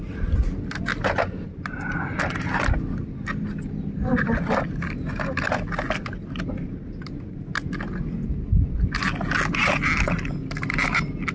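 Irregular scrapes and clicks of a plastic RC rock crawler and its transmitter being handled and shifted on rough stony ground.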